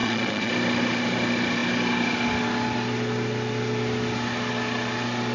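VEVOR 3/4 HP refrigerant recovery machine running with a steady motor and compressor hum, set to purge while it holds the car's A/C lines at −1 bar of vacuum. A faint high whine drops out about halfway.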